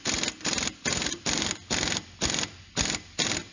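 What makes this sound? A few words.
impact wrench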